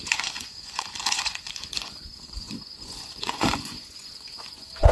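Plastic snack wrapper crinkling and rustling in a child's hands, in short scattered bursts, over a faint steady high-pitched tone. A sharp knock about five seconds in is the loudest sound.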